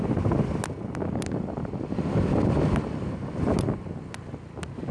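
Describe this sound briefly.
Wind buffeting the microphone on a moving bike, a rough rushing that swells and fades, with a dozen or so sharp clicks scattered through it.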